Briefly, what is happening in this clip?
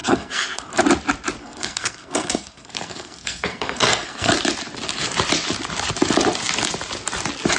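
Plastic Priority Mail shipping envelope being handled and pulled open, crinkling and crumpling with irregular sharp crackles.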